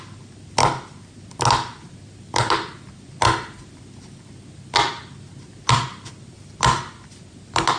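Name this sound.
pop-it toy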